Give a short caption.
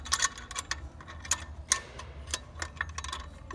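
Irregular light metallic clicks and taps from hand work on an accessory belt tensor as its bolt is spun out and the tensor is handled.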